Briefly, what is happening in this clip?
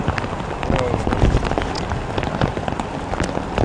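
Burning pile of paper ballots crackling, with irregular sharp pops over a steady low hiss.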